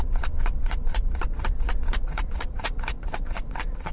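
A deck of tarot cards being shuffled by hand: a fast, even run of card-on-card taps, about seven a second.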